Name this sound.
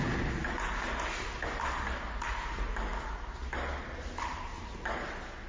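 table tennis ball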